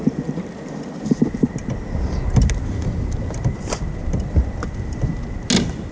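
Knocks and clunks of gear being handled on a fishing boat's deck, over a low rumble of wind and water, with two sharp clicks about three and a half and five and a half seconds in.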